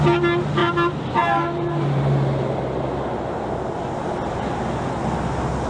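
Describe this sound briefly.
Heavy trucks and cars passing on a highway.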